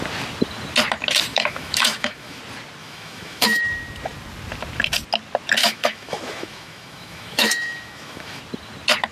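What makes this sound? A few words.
air rifle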